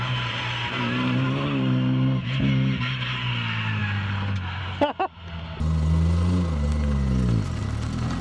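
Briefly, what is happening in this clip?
Small four-cylinder classic cars driving past one after another, each engine rising in pitch as it accelerates and dropping back at the gear changes. The sound cuts abruptly from one car to the next a few times.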